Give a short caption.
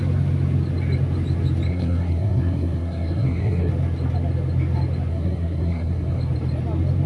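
Motorized tricycle's motorcycle engine running steadily, a loud constant low drone.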